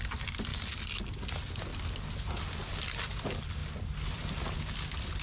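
Dry marsh reeds rustling and crackling as someone moves through them and brushes against the stems, with a steady low rumble underneath.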